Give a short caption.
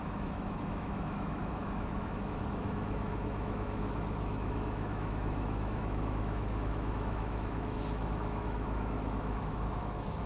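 Cummins ISLe8.9 diesel engine and ZF 6HP604C six-speed automatic gearbox of a double-decker bus, running under way and heard from inside the passenger cabin.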